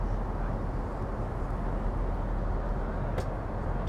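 Steady low rush of a Boeing 787 Dreamliner's cabin noise in flight, engines and airflow, with a single sharp click about three and a half seconds in.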